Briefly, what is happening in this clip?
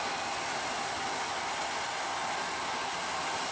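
Jet engines of an Airbus A320 at takeoff thrust during its takeoff roll: a loud, steady rushing noise with a thin high whine.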